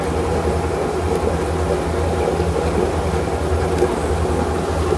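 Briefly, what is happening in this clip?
Inboard boat engine, a MerCruiser 7.4-litre, idling with a steady low drone.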